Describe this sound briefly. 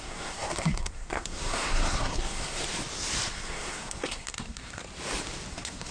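Wood fire crackling in a metal fire pit, with scattered sharp pops and clicks.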